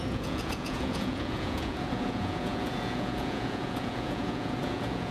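Steady, loud mechanical noise: a dense rumble with a faint steady tone and scattered clicks.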